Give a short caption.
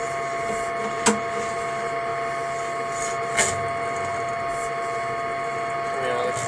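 Steady electrical hum with a constant high whine from a sewer inspection camera rig while its camera is pulled back through the line.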